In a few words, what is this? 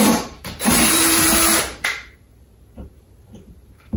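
drill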